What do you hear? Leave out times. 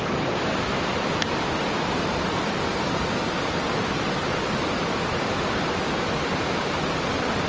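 Steady rushing of water spilling over a small river dam, unchanging throughout, with a few faint clicks.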